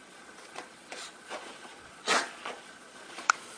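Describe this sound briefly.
A small pet rolling and wriggling on its back on carpet: scattered scuffing and rubbing of fur on the carpet.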